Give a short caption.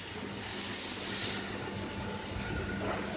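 Commutator moulding presses running.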